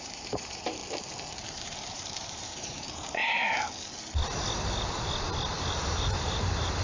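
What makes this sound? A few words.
sizzling food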